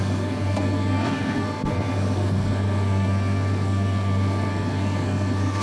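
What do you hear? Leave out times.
Electric juicer running with a steady motor hum as fruit is fed through it.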